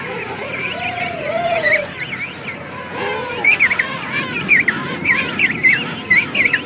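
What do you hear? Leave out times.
A colony of juvenile king penguins calling.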